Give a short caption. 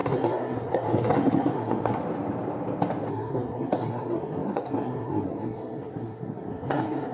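Many fireworks and firecrackers going off at once across the city: a dense, continuous crackle of pops with frequent louder bangs.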